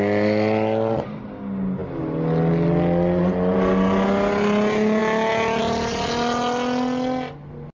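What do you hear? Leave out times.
Car engine under hard acceleration at highway speed, its pitch climbing.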